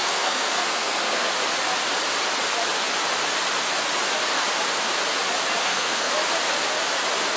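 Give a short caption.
Kempty Falls, a cascading waterfall, pouring over rocks close by: a loud, steady rush of water.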